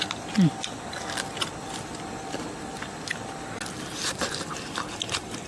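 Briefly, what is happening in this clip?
A person tearing into and chewing a roasted beef hoof held in both hands.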